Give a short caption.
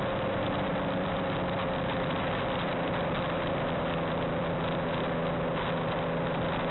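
Challenger II ultralight aircraft's engine running, heard from inside the cockpit over a steady noisy rush.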